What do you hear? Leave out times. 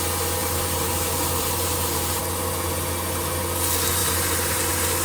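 Small benchtop lathe running steadily with a constant low hum while a spinning tungsten button is sanded with sandpaper held against it. A hiss of paper rubbing on the metal comes and goes over the steady motor note.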